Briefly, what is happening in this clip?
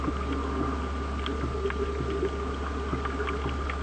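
Underwater sound among reef fish: a steady low drone and a constant faint high tone, with scattered short clicks and crackles throughout.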